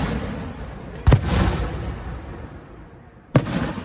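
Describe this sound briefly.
Aerial firework shells bursting overhead.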